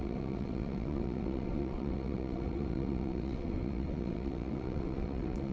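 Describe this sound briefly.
Singapore MRT Downtown Line train running through a tunnel, heard from inside the carriage: a steady low rumble of wheels on track with a faint constant whine over it.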